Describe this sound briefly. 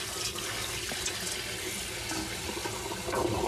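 Kitchen tap running steadily onto dishes in a stainless steel sink as they are rinsed.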